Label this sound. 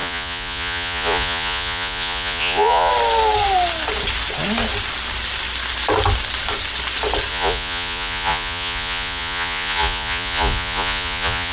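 frying meat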